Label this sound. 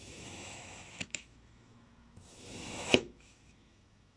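knife cutting sand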